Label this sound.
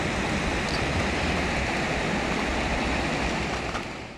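ambient noise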